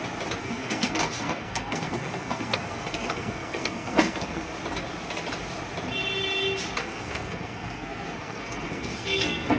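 Epson L8050 six-colour inkjet printer running through a photo print: steady mechanism noise with scattered clicks, and a short motor whine about two-thirds of the way through and again briefly near the end.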